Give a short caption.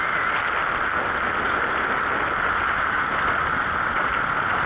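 Steady road and wind noise from a moving vehicle.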